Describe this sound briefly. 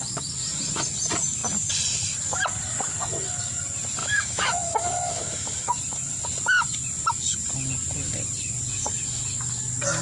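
Domestic chickens clucking and a rooster crowing at intervals, with a few sharp taps in between.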